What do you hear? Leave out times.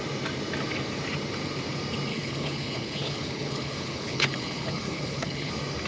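Steady background hum with a few sharp clicks and rattles of wire and plastic being worked under a vehicle's dashboard.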